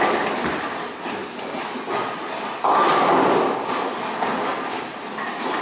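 Bowling pins crashing and clattering as a ball hits them at the start, then a second sudden crash about two and a half seconds in. Between the crashes come the rumble and clatter of rolling balls and pinsetter machinery.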